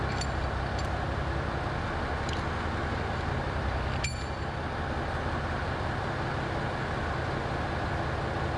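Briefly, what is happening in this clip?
A steady machine drone with a low hum underneath, unchanging throughout.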